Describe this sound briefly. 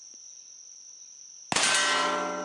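Insects buzzing steadily.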